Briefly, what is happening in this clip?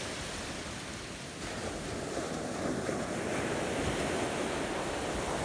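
Ocean surf breaking and washing up the beach, with wind buffeting the microphone.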